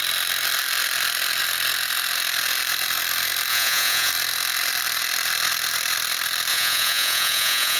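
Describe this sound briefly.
S.E.L. 1520 "minor" toy steam engine running fast, its cylinder and flywheel making a rapid, even clatter over a steady steam hiss.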